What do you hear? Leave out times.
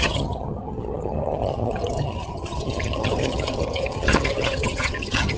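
A soft red dirt block crumbled and crushed by hand over a bucket of water: gritty crackling and crunching as the clumps break, with splashes and trickling as pieces and grit fall into the water. It comes in several rounds with short quieter pauses between them.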